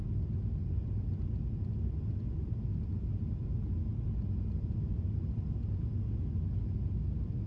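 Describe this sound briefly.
Steady cabin noise of a Boeing 777-300ER in flight: an even, low rumble from its GE90-115B engines and the air rushing past the fuselage, with a faint steady whine above it.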